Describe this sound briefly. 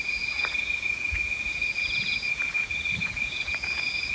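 Evening insects singing faintly.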